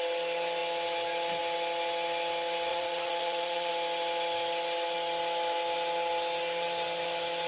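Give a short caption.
KNC-91 automatic key cutting machine's spindle running, its small end-mill cutter milling the blade of a brass key blank: a steady, fairly loud whine with several held tones. The speaker puts the noise down to the hard brass of modern key blanks.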